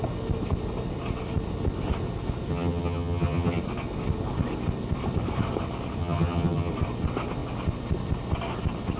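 Irregular low thumps, a few a second, of feet and bodies landing and bouncing on a backyard trampoline mat.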